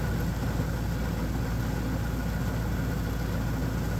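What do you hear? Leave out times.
Holder compact tractor's diesel engine running at a steady speed while mowing weeds, a constant even drone.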